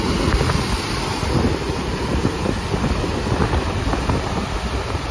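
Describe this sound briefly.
Sea waves breaking and washing up the beach, with strong wind buffeting the microphone and making a steady low rumble.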